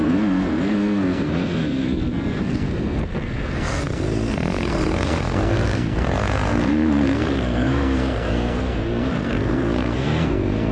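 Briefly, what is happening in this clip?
Motocross bike engine recorded on board, revving up and down again and again as the rider accelerates and backs off around the track.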